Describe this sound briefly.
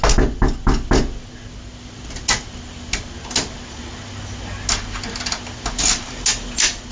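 Knocking on a front door.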